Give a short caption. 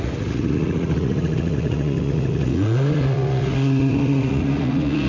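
Two-stroke snowmobile engine running at speed, its pitch rising and falling as the throttle is worked.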